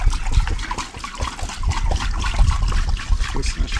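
Water trickling and splashing in small, irregular spatters, over a low rumble.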